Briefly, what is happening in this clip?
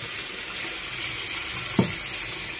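Kitchen tap running into a stainless steel sink as dishes are rinsed, a steady splashing hiss.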